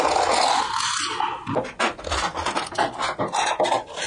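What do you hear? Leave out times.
Gloved hands unpacking boxed electrolytic capacitors: clear plastic clamshell packaging crinkling and rustling, cardboard boxes scraping, and many light knocks as the capacitors are set down on a wooden table.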